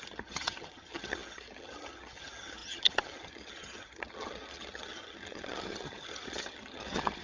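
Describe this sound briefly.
Orbea Rallon mountain bike ridden along a dirt trail: steady tyre noise over the ground with rattling from the bike and frequent sharp clicks and knocks.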